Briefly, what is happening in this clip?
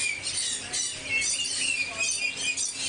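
Dense chorus of many small caged finches chirping and twittering at once, with short repeated trills. A steady low hum runs underneath.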